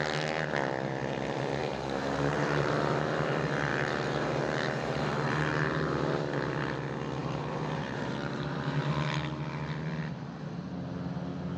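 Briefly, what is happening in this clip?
Several pit bikes racing at once, their small engines revving hard, the pitch climbing and dropping again and again as the riders accelerate, shift and brake through the corners.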